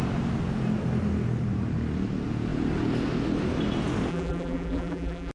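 Steady wind and road rumble picked up by a bicycle-mounted action camera while riding, cutting off abruptly near the end.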